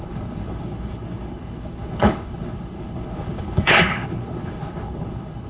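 Two chef's knife strikes on a wooden cutting board while cutting ginger and garlic, about a second and a half apart, the second louder.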